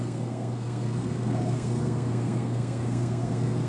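A steady, low machine hum, like a motor or engine running continuously.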